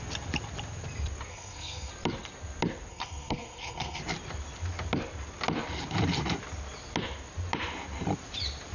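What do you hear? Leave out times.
A knife scraping scales off a whole fish on a wooden chopping block: scratchy strokes and sharp knocks of the blade against the wood, coming in irregular runs. A steady high insect buzz sits underneath.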